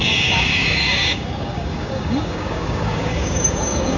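A loud buzzing tone starts just after the beginning and lasts about a second, over steady street noise.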